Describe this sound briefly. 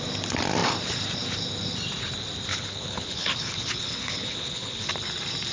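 Banana-leaf wrapping of a pan-fried fish parcel being untied and peeled open.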